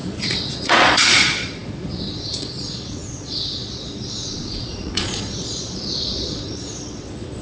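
Two sharp crackling scrapes close together about a second in, from hands working the stripped end of a coaxial cable and its foil shield, then a lighter scrape a few seconds later.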